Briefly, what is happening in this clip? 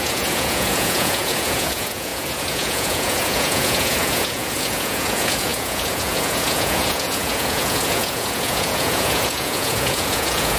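Heavy rain falling steadily, with water streaming off the roof edges and splashing onto wet paving.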